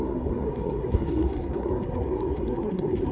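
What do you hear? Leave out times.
Steady cabin noise of a jet airliner taxiing: a low, even engine rumble with a faint hum, and a few light knocks as the wheels roll over the taxiway.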